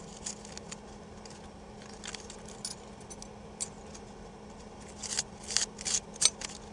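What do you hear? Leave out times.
Foam sheet and cardboard being handled, cut and fitted into a metal electrical box.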